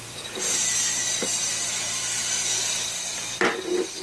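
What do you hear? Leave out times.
A handheld mini oscilloscope handled and set down on a tabletop.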